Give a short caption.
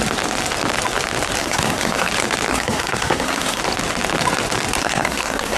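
Steady rain falling, with many sharp individual drop hits close by.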